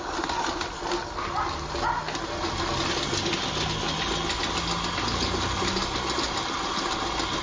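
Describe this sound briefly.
Motor-driven meat grinder running steadily while grinding raw chicken, with a constant mechanical hum.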